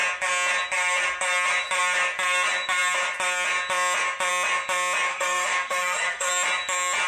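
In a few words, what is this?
fire alarm horn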